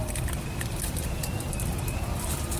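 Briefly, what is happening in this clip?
Outdoor field ambience.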